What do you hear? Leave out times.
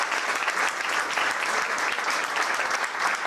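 A room of dinner guests applauding, sustained clapping that holds steady without a break.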